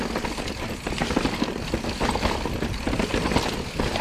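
Forbidden Dreadnought full-suspension mountain bike rolling fast down rocky singletrack: a steady low rumble of tyres on dirt and stone, with many small clattering knocks as the bike rattles over rocks and roots.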